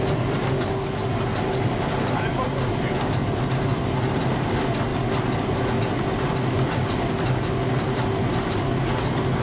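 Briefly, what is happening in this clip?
Machinery of a working electric grain mill running steadily: the roller mills and other milling machines make a constant loud drone with a steady low hum and a higher hum above it.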